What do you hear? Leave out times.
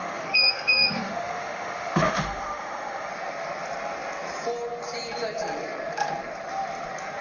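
Scattered sharp clicks and knocks from a Pro's Pro Tomcat MT400 stringing machine's clamps and tensioner as racket strings are pulled and clamped.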